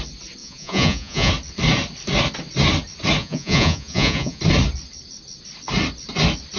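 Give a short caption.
Coconut half being grated by hand.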